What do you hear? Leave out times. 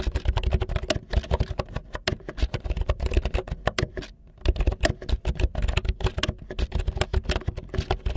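Fast, irregular clicking and tapping with a few brief pauses.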